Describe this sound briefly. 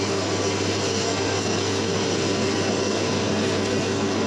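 Metal lathe running with a steady motor hum while a tool cuts a spinning metal part, the cutting noise coming and going in spells.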